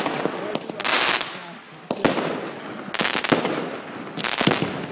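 Aerial fireworks bursting: about half a dozen sharp bangs at uneven intervals, with a short stretch of dense crackling about a second in.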